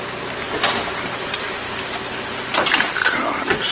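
A boat's bow pushing through a dense floating mat of water hyacinth, with irregular crackling and snapping of the plants' leaves and stems, busiest near the end, over the steady hum of the boat's motor.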